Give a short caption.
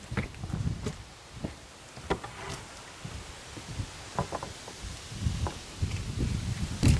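Work at a stack of pulled wooden deck boards.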